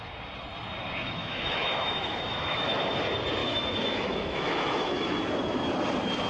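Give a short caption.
Boeing 737 Classic's twin CFM56 turbofans at takeoff power as the jet climbs out past.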